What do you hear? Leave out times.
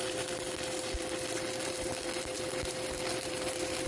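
Stick (shielded metal arc) welding on a vertical-up fill pass: the electrode's arc crackles and hisses steadily with occasional sharp pops, over a steady hum.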